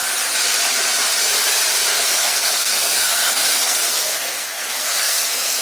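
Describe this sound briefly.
LEGO model suspension train's Power Functions M-motors and gear trains running, a steady whirring hiss that dips and swells a few times as the train moves around the loop.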